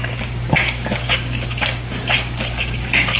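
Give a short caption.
Close-miked eating of sauce-drenched seafood boil: chewing and wet mouth clicks, mixed with sticky squelches as butter-sauced crab and lobster meat is handled. A steady low hum runs underneath.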